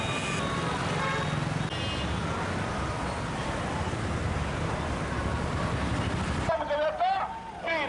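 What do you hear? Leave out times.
Dense street traffic noise from slow-moving cars and motorcycles with crowd noise.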